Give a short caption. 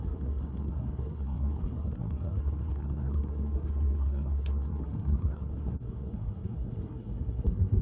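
Steady road noise of a car driving at freeway speed on a wet road, heard inside the cabin: a deep low rumble with tyre noise over it.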